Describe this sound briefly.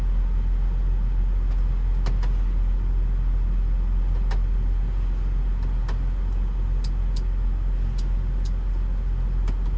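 BMW X5 on the move: a steady low rumble of engine and tyres on the road.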